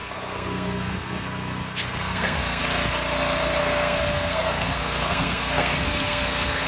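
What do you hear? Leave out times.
Pressure washer running with a foam cannon spraying snow foam onto a truck cab: a steady motor drone under the hiss of the spray.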